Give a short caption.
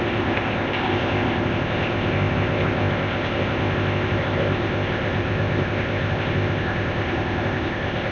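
Car engine running steadily while driving at cruising speed, with tyre and road noise, heard from inside the cabin. The drone holds a steady hum, its pitch shifting slightly now and then.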